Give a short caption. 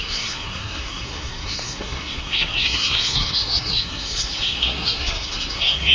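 Several wild songbirds singing and calling at once, short chirps and phrases overlapping throughout.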